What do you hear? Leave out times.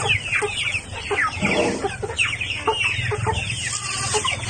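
A flock of Rhode Island Red chickens clucking and calling over one another, many short calls overlapping.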